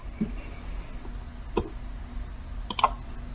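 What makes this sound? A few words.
computer mouse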